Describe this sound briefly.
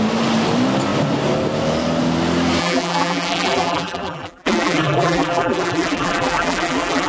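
Range Rover Classic's 4.7-litre engine revving hard under load.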